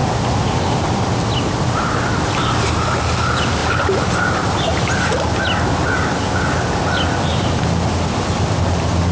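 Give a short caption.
Lake water lapping gently at the shore.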